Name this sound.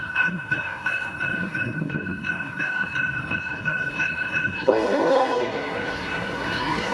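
crossing bell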